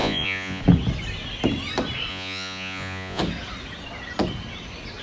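Birds chirping faintly over a quiet outdoor background, broken by several sharp knocks about a second apart.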